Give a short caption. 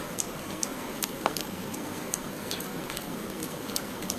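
Angora ferret lapping milk from a bowl.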